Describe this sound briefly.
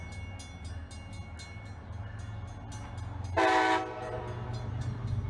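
MBTA commuter rail HSP46 diesel locomotive sounding its horn in the grade-crossing pattern of two long blasts, a short one and a final long one, as it approaches. Under the horn the locomotive's engine rumble grows louder as the train nears.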